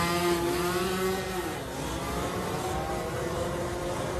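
Small motorbike engines revving hard down a drag strip, several at once, with rising engine pitch over the first second and a half, then a steadier, fainter engine drone as the bikes pull away.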